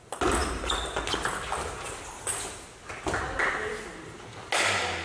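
Table tennis rally: a celluloid ball ticking back and forth off the bats and the table in a quick string of sharp pings, with a louder burst near the end.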